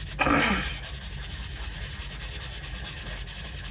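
Coloured pencil shading lightly on paper dusted with powder blender: a soft, steady scratching of quick repeated strokes. A brief louder sound about half a second in.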